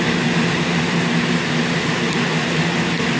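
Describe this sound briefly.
Steady machine hum with several held tones that does not change.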